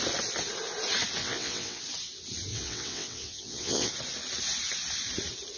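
Footsteps rustling through deep straw bedding among a pen of ewes, with one short sharp noise about two-thirds of the way in.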